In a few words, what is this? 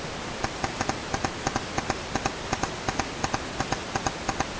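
paintball marker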